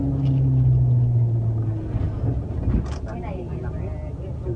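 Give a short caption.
Bus engine and road noise heard inside a moving bus cabin.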